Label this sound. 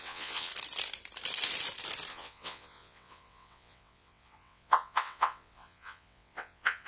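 plastic bag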